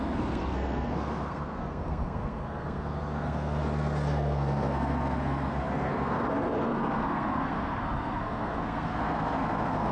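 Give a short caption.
Road traffic passing at close range, cars and vans going by with tyre noise and engine sound that swell and fade with each pass.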